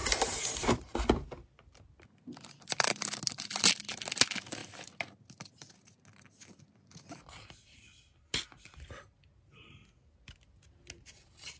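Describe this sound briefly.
Paper envelope and mask-sheet sachets being handled and torn open by hand.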